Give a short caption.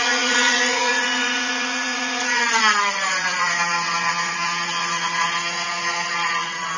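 Dremel rotary tool running at high speed, grinding into the plastic rear gear case of an RC buggy. The whine drops in pitch each time the bit bites into the part and climbs back when it eases off.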